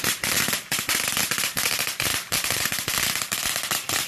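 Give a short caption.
A long string of firecrackers going off in rapid, continuous cracks.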